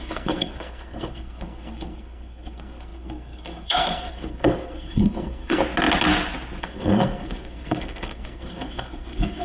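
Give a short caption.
Nylon zip ties being pulled tight through their locks: short rasping zips.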